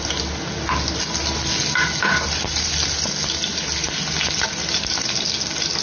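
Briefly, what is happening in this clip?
Chopped garlic and ginger sizzling steadily in hot oil in a frying pan.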